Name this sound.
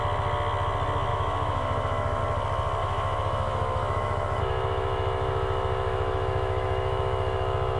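tyre inflator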